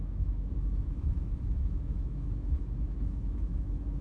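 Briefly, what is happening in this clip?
Car driving: a steady low rumble of engine and road noise, with a faint engine note that drifts slightly up and down and a few faint ticks.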